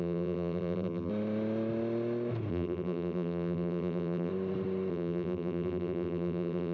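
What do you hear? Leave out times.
2017 Triumph Street Triple 765RS inline-three engine running through a Scorpion Serket Taper carbon exhaust under way.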